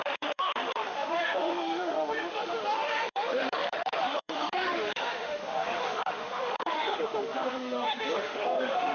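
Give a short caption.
Indistinct chatter of several people talking over one another, with no words clear and no other sound standing out. The sound is cut by many brief dropouts.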